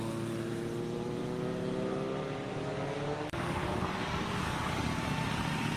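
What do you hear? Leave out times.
Motorcycles riding one after another through a tight hairpin. Each engine note drops as the bike rolls into the bend and climbs as it accelerates out.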